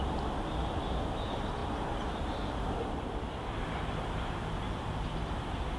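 Steady, even rushing noise of outdoor ambience, with no distinct events.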